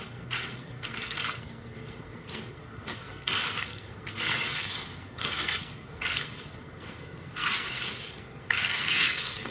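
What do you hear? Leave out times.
Gravel being raked and shovelled by hand: a run of short crunching, scraping strokes.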